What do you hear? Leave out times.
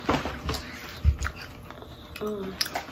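A child chewing and biting into a fried chicken drumstick at close range, with many small wet mouth clicks and smacks.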